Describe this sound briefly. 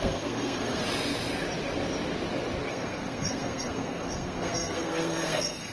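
Eizan Electric Railway train pulling into the platform and braking to a stop.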